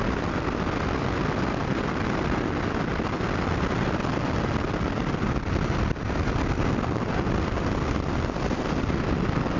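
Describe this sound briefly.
Steady wind rush on the microphone mixed with the engine and road noise of a Triumph Tiger 1050 motorcycle cruising at a constant speed.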